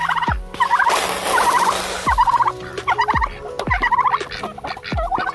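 Turkey gobbling over and over, short warbling calls about once a second. About half a second in, feed rushes into a plastic trough for a second and a half as it is poured.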